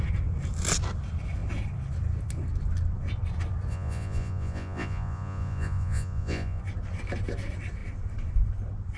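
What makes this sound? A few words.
nut and bolt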